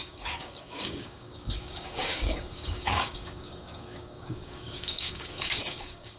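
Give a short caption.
A cane corso and a puppy play-fighting: irregular dog vocal noises and mouthing, with scuffling as they wrestle.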